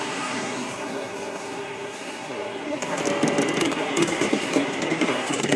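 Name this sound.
tow truck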